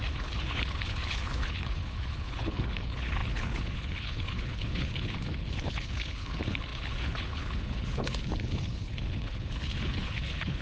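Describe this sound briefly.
Strong wind buffeting the microphone in a continuous low rumble, with crackling from bicycle tyres rolling over a dirt and gravel track.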